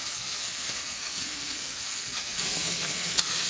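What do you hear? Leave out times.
Burger patties sizzling on a flame grill.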